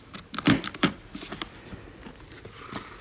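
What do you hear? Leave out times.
Leather camera case being handled and opened: scattered clicks and knocks from its metal latches and from the case being moved.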